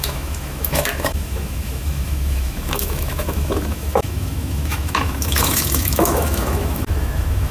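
Ingredients going into a pot of tomato sauce: wet drips and plops and scattered light clicks over a low steady hum, with a short hissing stretch about five seconds in.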